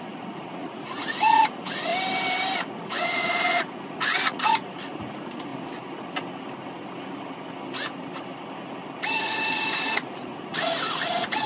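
Power drill running in short bursts into a wooden board: four quick runs of its motor whine, a pause of several seconds, then two more.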